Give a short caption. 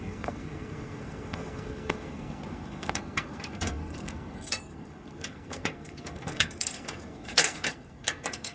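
Keys jangling with scattered sharp clicks and knocks as the toolbox compartments of a wrecker's body are handled and worked with a key.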